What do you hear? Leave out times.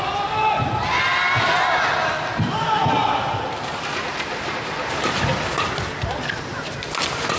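Badminton rally.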